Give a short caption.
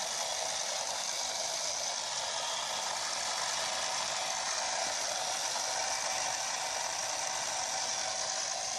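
Homemade RC excavator's hydraulic power unit running.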